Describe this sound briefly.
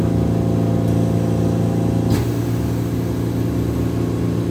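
Home oxygen concentrator running with a steady hum.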